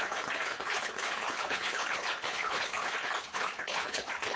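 Small audience applauding: many hands clapping steadily and densely.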